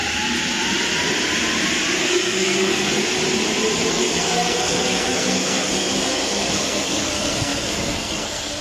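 MP14 rubber-tyred metro train accelerating out of the station past the platform end. Its traction motors whine with a rising pitch over a steady loud rush of tyres and running gear, which fades near the end as the train pulls away into the tunnel.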